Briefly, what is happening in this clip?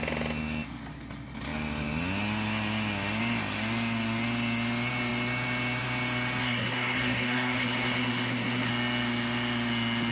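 Gas-powered two-stroke rail saw cutting a steel rail.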